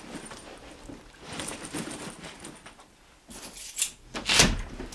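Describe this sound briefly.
A backpack being picked up and shouldered.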